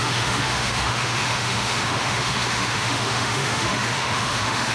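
Steady whooshing noise with a low hum underneath, unchanging throughout, like a motor-driven fan or blower running.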